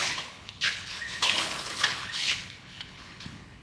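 A few light metallic clicks and knocks, spaced unevenly, of steel parts being handled.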